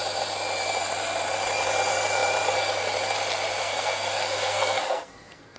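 Small domestic electric burr coffee grinder running a timed espresso grind into a portafilter: a steady motor hum with the rasp of beans going through the burrs. About five seconds in the timer ends the grind and the motor spins down and stops.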